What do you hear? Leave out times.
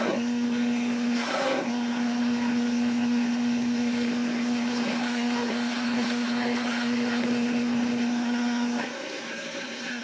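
Wood lathe spinning a long wooden spindle while a hand-held turning tool cuts it: a steady motor hum under a rushing, scraping noise of the tool on the wood.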